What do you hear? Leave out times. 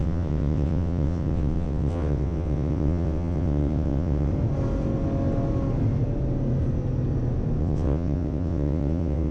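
Ferrari F12's naturally aspirated 6.3-litre V12, heard from inside the cabin while pulling uphill. Its note climbs again and again under acceleration and drops back with each upshift.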